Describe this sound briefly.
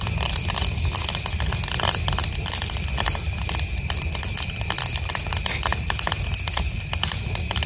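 Wood campfire crackling and popping.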